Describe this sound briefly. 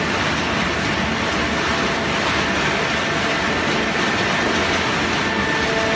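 Automatic horizontal hydraulic baling press running, its hydraulic pump and motor giving a steady whine of several tones.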